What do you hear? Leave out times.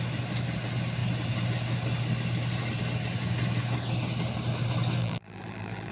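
New Holland rice combine harvesters running while harvesting: a steady diesel engine hum with the threshing machinery.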